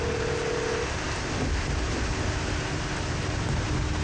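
Steady city street background: a distant traffic hum with no distinct events.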